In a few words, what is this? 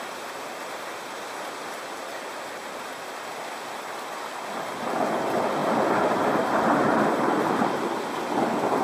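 thunder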